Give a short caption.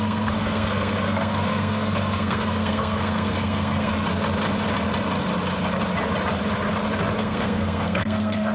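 Diesel engines of heavy earthmoving machines (large crawler excavators and a bulldozer) running steadily, a loud constant drone that holds one pitch throughout.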